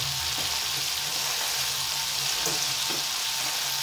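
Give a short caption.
Flour-coated chicken pieces deep-frying in hot oil in a wok: a steady sizzle.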